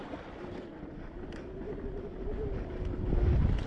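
Mountain bike ride noise with wind buffeting the microphone. A faint wavering tone runs through the middle, and a louder low rumble of wind comes in near the end.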